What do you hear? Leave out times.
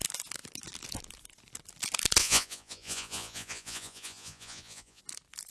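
A foil Magic.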